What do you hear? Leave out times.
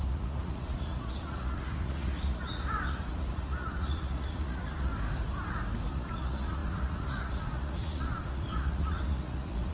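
Crows cawing.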